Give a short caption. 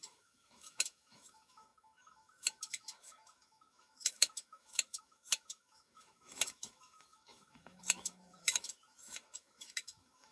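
Hand shears snipping through a sheep's fleece.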